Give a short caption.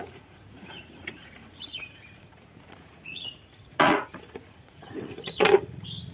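A steel plate knocking and scraping against a concrete feed trough as cattle feed is stirred, in irregular clinks and knocks, some with a short metallic ring.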